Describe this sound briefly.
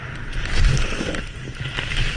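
Wind rushing over the microphone.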